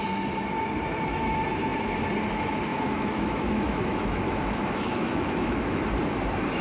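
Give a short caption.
Pesa Elf II (48WEc) electric multiple unit pulling out of the station and passing close, its traction motors giving a steady whine over the rumble of the wheels.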